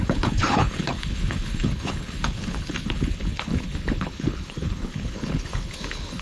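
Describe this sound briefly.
Cattle mooing in a wooden corral.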